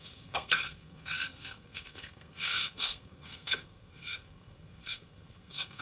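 Hands rubbing, sliding and pressing cardstock panels, making a string of brief dry paper rustles and scrapes as a glued panel is pressed down onto the folded card.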